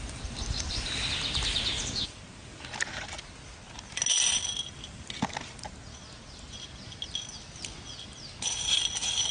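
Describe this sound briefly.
Tiger nuts and hemp seeds dropped into and rattled around a small stainless steel bowl, which rings with the same clear metallic tone after each clatter.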